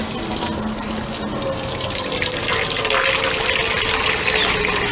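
Water poured in a steady stream from an electric kettle into a smoker's water pan, splashing as the pan fills, growing slightly louder as it goes.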